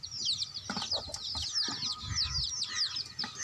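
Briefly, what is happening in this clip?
Many birds chirping at once, a steady chorus of short, high, falling chirps.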